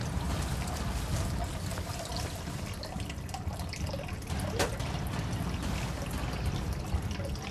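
Water trickling and pouring steadily into a stone fountain trough.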